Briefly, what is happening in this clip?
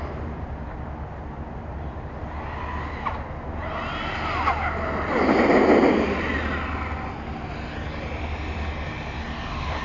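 Traxxas X-Maxx 8S RC monster truck's brushless electric motor whining through several runs, its pitch rising and falling with throttle.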